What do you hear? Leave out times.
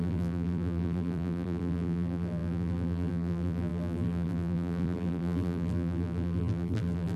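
Steady cabin drone of a Boeing 767-300 airliner taxiing at low engine power, heard from a passenger seat: a low hum that wavers now and then, with a few faint ticks.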